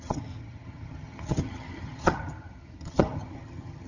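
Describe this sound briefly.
Kitchen knife chopping shallots on a wooden cutting board: about six separate sharp knocks of the blade on the board, irregularly spaced.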